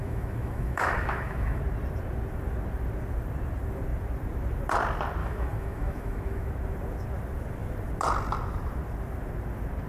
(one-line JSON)
{"title": "pedestrian bridge echoes, Vienna", "date": "2011-08-12 10:24:00", "description": "echoes from under the pedestrian bridge", "latitude": "48.22", "longitude": "16.42", "altitude": "160", "timezone": "Europe/Vienna"}